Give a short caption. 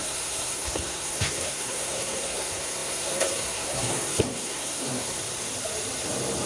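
Kitchen tap running steadily into a sink, a continuous hiss, with scattered knocks and clatter of items being handled.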